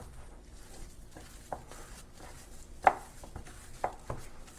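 Gloved hands kneading ground beef with shredded cheese and minced garlic in a glass bowl: faint handling sounds with a few soft clicks, the sharpest about two and a half seconds in.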